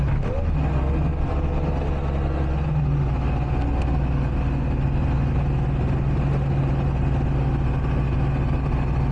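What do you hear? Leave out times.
Speedboat engine running steadily while the boat is underway, over a constant rush of noise.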